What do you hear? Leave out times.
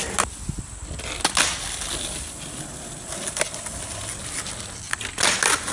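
Skateboard wheels rolling on asphalt, broken by sharp pops and clacks of the board as tricks (ollie, heelflip) are popped and landed.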